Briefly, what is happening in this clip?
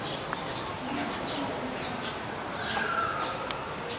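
Garden ambience: a steady high-pitched insect drone throughout.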